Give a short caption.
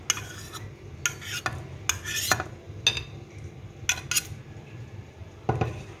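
Knife clinking and scraping against bowls as cut jelly cubes are pushed out into a glass trifle dish: irregular sharp clinks, several in quick succession at times.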